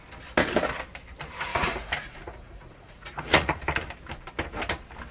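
Metal radio chassis scraping and knocking against its metal cabinet as it is forced out, in several clattering bursts, the loudest about half a second in and near three and a half seconds in: the chassis is wedged tight in the cabinet.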